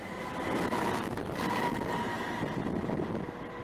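DB Cargo Class 66 diesel-electric locomotive, with its two-stroke EMD V12 engine, running through the station at close range. The engine and the wheels on the rails swell loudest about half a second in and then ease off, with a steady high tone running through the sound.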